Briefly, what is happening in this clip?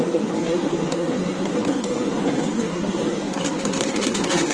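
Metal handling clatter as a bench clamp is loosened and steel plates are shifted.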